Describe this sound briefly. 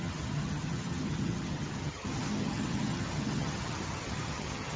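Heavy rain falling steadily, a dense even hiss.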